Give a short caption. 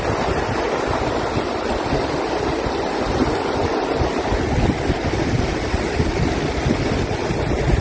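Shallow snowmelt river rushing over a gravel bed, a steady wash of water, with wind buffeting the microphone.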